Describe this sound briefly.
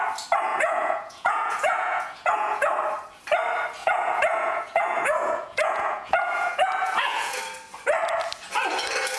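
A young beagle barking over and over in quick, high-pitched yaps, with only brief pauses. It is frustration barking at a tin holding a liver treat that he cannot get open.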